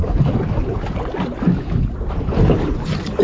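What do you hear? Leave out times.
Wind buffeting the microphone over the steady wash of water around a small boat on choppy open water.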